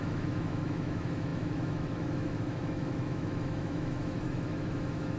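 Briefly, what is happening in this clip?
Claas tractor engine and the PTO-driven Özen İş hay chopper behind it running steadily under load, heard from inside the tractor cab as an even drone with a constant hum.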